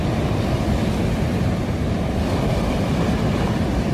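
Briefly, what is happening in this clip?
Sea surf breaking and washing over a rocky shore.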